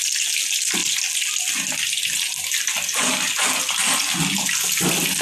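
Chicken drumsticks deep-frying in hot oil in a kadai: a steady sizzle with fine crackling from the bubbling oil, as the pieces are turned over with a slotted spatula.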